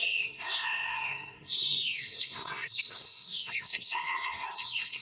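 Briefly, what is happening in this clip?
Shrill whistled calls: held high notes that slide down in pitch at their ends.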